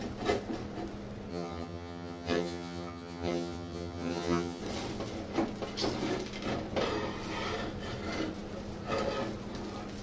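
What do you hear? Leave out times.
Steel spatula scraping and scratching against a hot griddle (tawa) as it is worked under a crisp dosa to loosen it, in many short, irregular strokes with small clicks. A steady low hum runs underneath.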